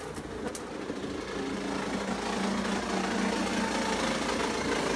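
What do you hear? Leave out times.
A swarm of Africanized honey bees buzzing loudly close around the microphone.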